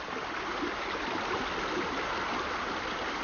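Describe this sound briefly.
Water running and splashing steadily, the sound of a pool's spa spillover and deck jets.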